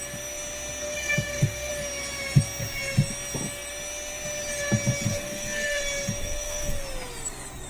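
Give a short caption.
Handheld electric rotary engraving tool whining steadily while its fine bit carves into a quartz stone, with light irregular ticks.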